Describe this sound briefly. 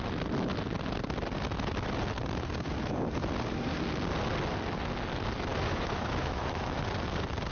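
Honda CRF450RL's single-cylinder four-stroke engine running at speed, heavily mixed with steady wind noise on the microphone.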